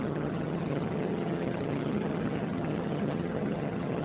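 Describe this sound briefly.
Paramotor engine and propeller running steadily.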